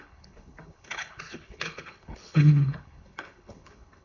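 Light clicks and taps of eating utensils against a plate, with eating noises. About two and a half seconds in comes a brief hummed 'mm'.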